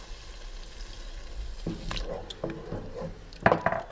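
Heavy cream cooking in a pot of sautéed vegetables and flour, stirred with a wooden spoon. The spoon knocks against the pot several times in the second half.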